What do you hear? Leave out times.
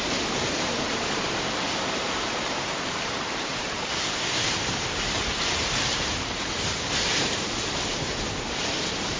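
Recorded ocean surf mixed with wind, the installation's ocean and wind audio tracks.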